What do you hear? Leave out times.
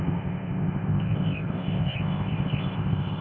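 A steady low rumble that pulses rapidly, like a nearby engine running or wind on the microphone, with faint high chirps of small birds repeating through it.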